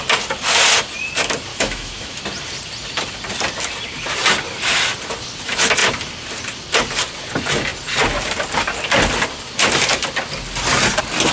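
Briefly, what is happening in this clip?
Split bamboo slats clattering and knocking against a bamboo floor as they are laid and shifted by hand: irregular sharp clicks and knocks.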